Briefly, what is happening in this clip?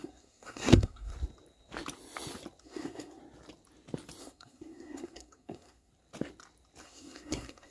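A hiker's footsteps crunching along a wet dirt trail edged with snow, a steady walking pace of short crunches.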